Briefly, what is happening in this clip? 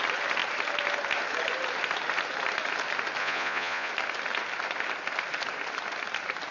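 Audience applauding.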